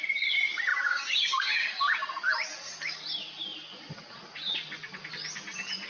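Several birds singing and chirping, a busy mix of quick rising and falling whistled calls, thickest in the first three seconds. A faint steady low hum comes in about three seconds in.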